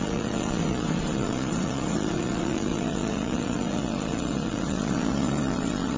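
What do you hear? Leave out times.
Motorcycle engine running steadily while the bike is ridden.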